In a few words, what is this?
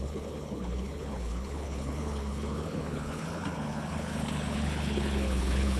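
vehicle engine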